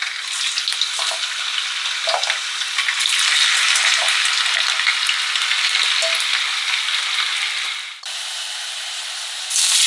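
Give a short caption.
Slices of salted pork shoulder loin sizzling in a stainless steel frying pan over a gas flame.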